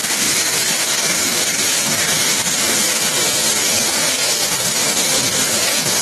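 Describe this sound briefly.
Waterfall cascading over rock into a pool, a steady rush of falling and splashing water heard close up.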